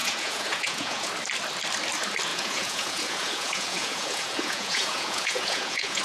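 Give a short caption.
Slices of pork sizzling on a wire barbecue grill: a steady hiss broken by frequent sharp pops and crackles.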